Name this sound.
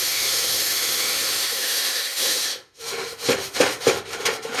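concrete saw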